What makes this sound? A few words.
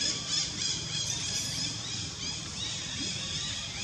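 monkey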